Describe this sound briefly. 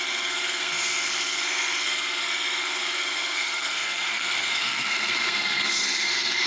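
DCC sound decoder in a Bachmann Class 57 OO-gauge model locomotive, playing Class 57 diesel engine sound through its small on-board speaker as the model runs along the track.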